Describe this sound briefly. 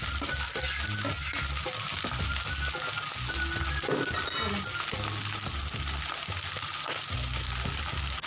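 Fried rice sizzling in a wide metal wok as cooked rice is tipped in and stirred and turned with a metal spatula, the spatula scraping the pan again and again over a steady frying hiss.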